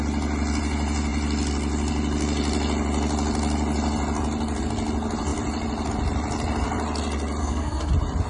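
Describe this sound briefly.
An engine idling steadily.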